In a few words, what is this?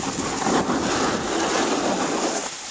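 skis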